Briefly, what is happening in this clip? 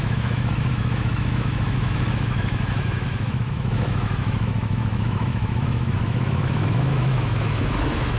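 Honda dual-sport motorcycle engine running steadily under way.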